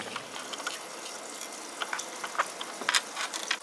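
Clicks and light rattles of AA batteries being fitted into the plastic battery compartment of a toy fishing-game board, clustered about three seconds in, over a steady rushing hiss.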